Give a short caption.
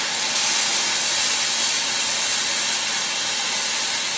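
Torch flame hissing steadily while heating a copper tube joint for brazing or soldering.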